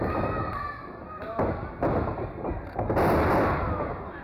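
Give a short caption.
Several heavy thuds of wrestlers' bodies hitting a pro wrestling ring mat.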